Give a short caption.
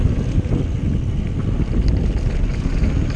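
Wind buffeting the microphone and tyre rumble from a mountain bike riding fast down a dirt trail, with a few sharp knocks from the bike over bumps.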